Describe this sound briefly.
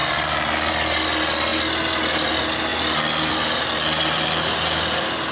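Belarus tractor diesel engines running steadily while hauling sugarcane-laden trolleys.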